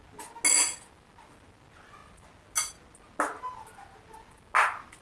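A metal spoon clinking against a ceramic bowl and an aluminium idli stand as batter is scooped out and dropped into the moulds: four separate clinks, the first, about half a second in, the loudest with a brief high ring.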